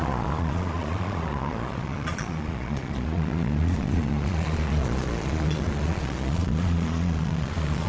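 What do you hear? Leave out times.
Steady low rumble of street and shop background noise.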